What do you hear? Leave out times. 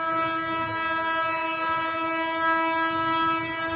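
Indian Railways locomotive horn on the approaching Raptisagar festival special.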